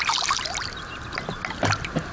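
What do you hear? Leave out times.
Water splashing and trickling.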